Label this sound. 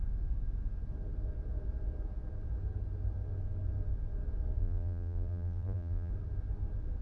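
rumble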